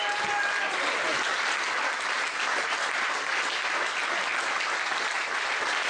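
Crowd applauding: steady, dense clapping.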